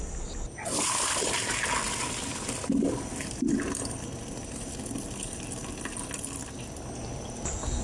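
Hot cooking water poured from a steel pot through a mesh strainer into a stainless steel sink, draining boiled cassia leaves: a faint splashing pour for about a second and a half, then two short knocks.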